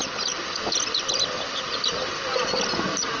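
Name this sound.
chirps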